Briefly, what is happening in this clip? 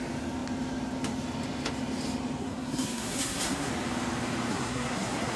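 York Diamond 80 gas furnace's blower running steadily in cooling mode.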